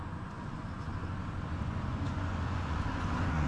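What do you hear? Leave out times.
A road vehicle passing by.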